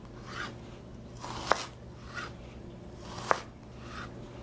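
Chef's knife slicing down through an onion on a cutting board: a soft rasp as the blade goes through, then a sharp tap of the blade hitting the board, twice, just under two seconds apart.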